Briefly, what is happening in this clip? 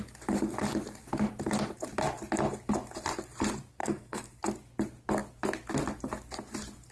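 Plastic spoon stirring and scraping a thick, still-sticky mix of shampoo and cornstarch in a plastic container: a busy run of short wet clicks.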